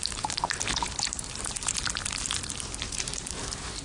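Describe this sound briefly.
Silicone spatula stirring flour with oil and milk in a glass bowl: crackly scraping and rustling of the flour as it clumps into a shaggy dough, with a couple of sharper knocks against the bowl.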